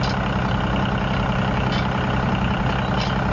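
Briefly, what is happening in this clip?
Tractor diesel engine running steadily.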